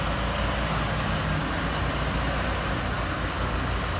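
Concrete transit mixer truck moving slowly over a dirt field, its diesel engine running steadily with an even hiss over the low rumble.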